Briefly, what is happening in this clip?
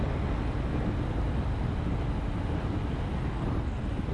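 Ducati Monster R's V-twin engine running at road speed under heavy wind rush, heard from a camera mounted on the bike.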